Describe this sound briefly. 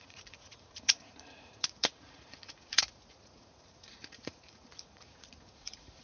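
Knife carving a pine stick: irregular sharp cuts and short scrapes as the blade bites into the wood and slices off shavings, a few strokes much louder than the rest.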